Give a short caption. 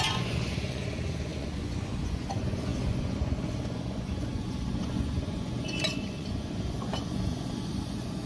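Oil and chopped onion frying on a large flat iron griddle (tawa), a steady sizzle.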